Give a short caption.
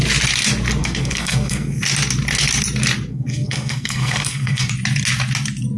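Broken slate pencil pieces clattering against each other and the metal plate as a hand stirs through the pile.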